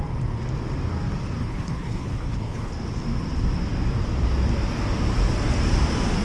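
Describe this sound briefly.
Wind buffeting the microphone of a camera on a moving bicycle: a loud, steady, heavy low rumble over street noise.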